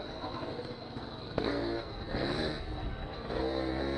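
1992 Aprilia Classic 50 Custom moped's two-stroke engine running at low speed. Its revs rise and fall a few times in the second half, each rise louder.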